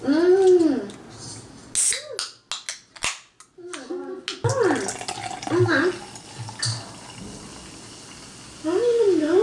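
Soda poured from a can into a glass over mochi ice cream, fizzing, in the second half. Before it there are a few sharp clicks about halfway through, and a woman makes wordless vocal sounds.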